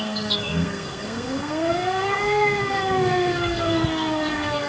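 E57 electric fire siren keyed on and off by hand. Its wail is falling at first, rises again to full pitch about a second in, then slowly winds down. Birds chirp faintly in the background.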